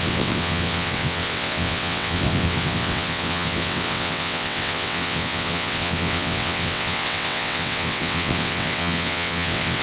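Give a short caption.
Waterfall cascading down a rock face: a steady rush of falling water with an uneven low rumble beneath.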